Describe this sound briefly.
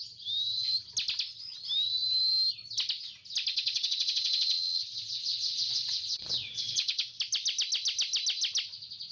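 Caged bar-winged prinia (ciblek kristal) singing without pause. It pours out fast, rattling trills.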